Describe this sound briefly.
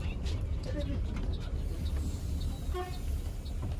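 Deep, steady rumble of a Mercedes-Benz OH 1526 tour bus's diesel engine, heard from inside the driver's cab as the bus drives off.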